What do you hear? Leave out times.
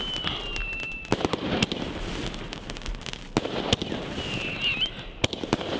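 Argento Eisblume 13-shot 30 mm firework battery firing: a rapid series of sharp launch bangs and star bursts, with dense crackling between them.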